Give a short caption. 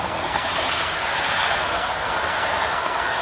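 A passenger train of vintage coaches.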